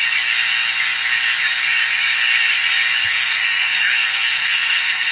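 Frogs calling in a steady chorus: a dense, unbroken high-pitched trill that holds at an even level throughout.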